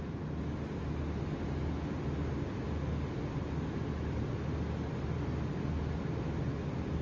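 Diesel-hauled express train standing at the platform, idling: a steady low rumble with a slight pulse under an even hiss.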